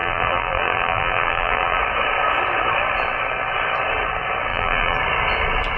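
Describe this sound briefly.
Icom IC-7300 transceiver receiving single-sideband on 14.235 MHz (20-metre band): steady hiss of band static from its speaker, cut off sharply above about 3 kHz by the receive filter, with a few faint steady whistles in it.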